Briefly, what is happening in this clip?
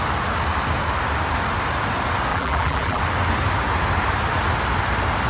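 Steady outdoor city background: an even, low hum of distant traffic with no distinct events.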